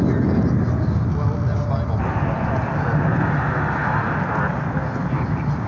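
A steady low outdoor rumble with faint, distant voices over it.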